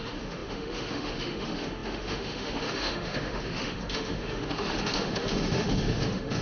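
A metal-framed hand cart rattling as its wheels roll over the paved floor, growing louder as it is pushed past and loudest about six seconds in.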